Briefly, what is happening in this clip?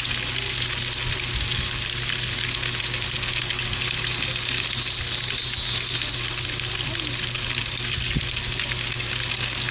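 A night insect chorus.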